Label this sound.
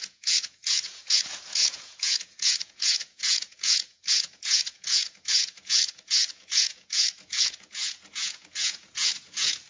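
ratchet wrench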